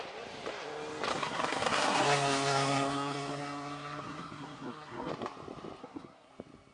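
Rally car passing at speed: engine and tyre noise build to a peak about two and a half seconds in, then the engine holds a steady note as the car pulls away and fades.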